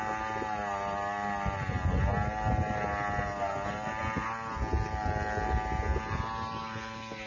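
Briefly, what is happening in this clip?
A small engine running steadily, its pitch wavering slightly.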